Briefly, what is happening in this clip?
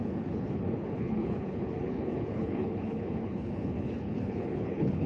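Inside the carriage of a Taiwan Railways EMU800 electric commuter train: steady running noise of the wheels and motors on the track as the train pulls alongside a station platform.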